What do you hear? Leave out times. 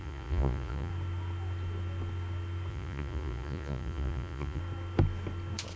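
Computer mouse and keyboard clicks as an AutoCAD drawing is made.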